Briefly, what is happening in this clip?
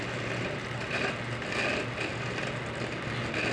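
Steady low engine-like hum over a background haze, like a motor vehicle running nearby.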